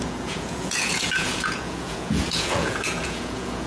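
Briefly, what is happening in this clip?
Hard plastic toy fruit and vegetable pieces clacking and knocking together as they are handled, in scattered clusters of sharp clicks.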